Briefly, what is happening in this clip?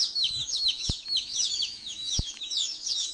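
A brood of day-old chicks peeping continuously, many high-pitched peeps overlapping.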